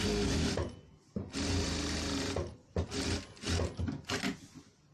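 Industrial sewing machine stitching through fabric: a short run, a steadier run of about a second, then three brief bursts, stopping about four seconds in.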